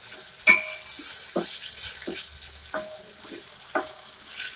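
A steel spoon stirring and scraping in a stainless steel pot, knocking against the metal about six times, some knocks ringing briefly, over the faint sizzle of chopped onion, tomato, potato and ginger paste frying in oil.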